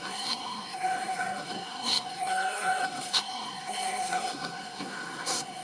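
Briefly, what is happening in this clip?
Small CNC engraving machine cutting lettering into a metal part: a steady high spindle whine, with the axis motors whirring in short gliding spurts as the cutter moves between strokes, and sharp ticks now and then.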